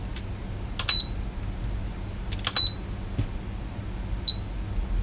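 Aifen A9 Pro soldering station's front-panel buttons clicking, each press answered by a short high beep from the station, four times over about five seconds, as the iron's set temperature of 380 °C is entered.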